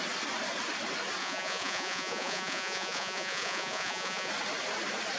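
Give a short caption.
Steady, even rushing noise with no calls or other distinct sounds.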